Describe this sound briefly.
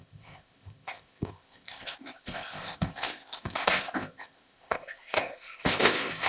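Cardboard carton flaps being pulled open and folded back by hand, in bursts of scraping and rustling.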